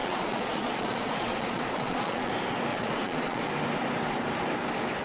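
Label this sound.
birds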